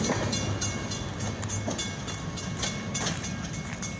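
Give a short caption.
Freight train's last cars rolling away along the track.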